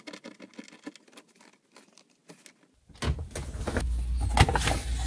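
Light clicks and knocks of hands working plastic centre-console trim and a screw, faint at first and then briefly silent. In the second half they are louder and more scattered, over a steady low hum.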